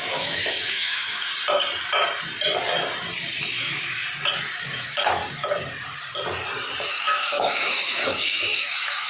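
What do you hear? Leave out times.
Metal ladle stirring and scraping chicken pieces in an aluminium pot, with frequent clinks against the pot and a steady sizzle from the meat frying in masala.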